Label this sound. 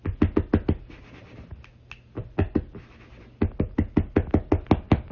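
hand patting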